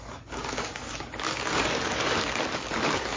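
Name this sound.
plastic bag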